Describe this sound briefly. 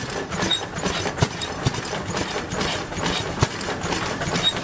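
Steam whistle sounding several notes at once as a chord.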